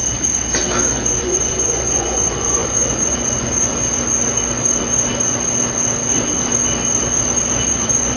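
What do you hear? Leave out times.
Chorus of insects trilling steadily in one continuous high-pitched drone.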